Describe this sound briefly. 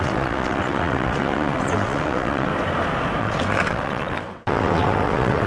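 Outdoor town ambience: a steady low hum of distant traffic with a few faint ticks.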